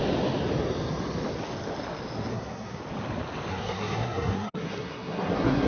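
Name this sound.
sea waves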